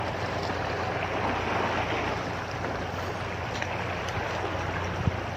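Sea washing against a rocky shore, a steady hiss that swells and ebbs, with a faint low hum beneath. Two short sharp clicks near the end, the second louder.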